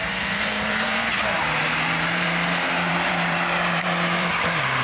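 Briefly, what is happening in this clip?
Ford Sierra saloon's engine running hard as it is driven through the cones.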